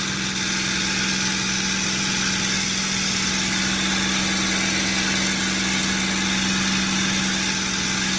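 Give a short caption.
P-51 Mustang's Merlin V12 engine and propeller running steadily in flight, heard from inside the cockpit as a constant deep hum over a haze of rushing air.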